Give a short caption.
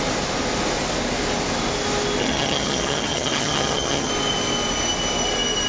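Steel-pipe polyethylene coating line running: the extruders and the pipe turning on its roller conveyor make a loud, steady machine noise with several steady hums.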